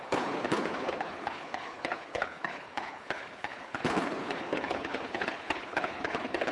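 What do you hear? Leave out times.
Fireworks display.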